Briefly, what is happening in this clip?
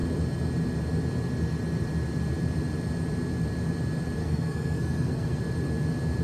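ATR 72's turboprop engines running at taxi power, heard from inside the passenger cabin: a steady drone with a thin high-pitched whine over it.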